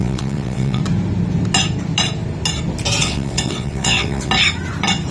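Cutlery clinking against a plate in a series of sharp, irregular taps as food is scooped up while eating, over a steady low hum.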